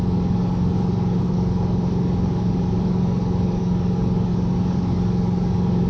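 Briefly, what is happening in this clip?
Cessna 150's four-cylinder Continental O-200 engine and two-blade propeller droning steadily at cruise power, heard from inside the cabin.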